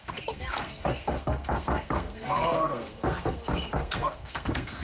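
A bedroom door's handle is worked and the door is opened, making a string of irregular clicks and knocks. Short bits of voices come in about halfway through and again near the end.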